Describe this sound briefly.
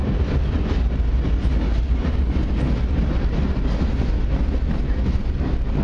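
Freight train cars rolling past, a steady low rumble of steel wheels on the rails that does not let up.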